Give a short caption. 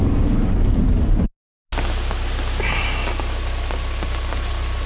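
Steady hiss of rain falling. It is framed by a vehicle driving on a wet dirt road.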